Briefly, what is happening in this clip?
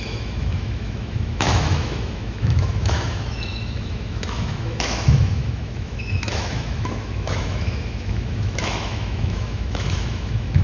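Badminton rally.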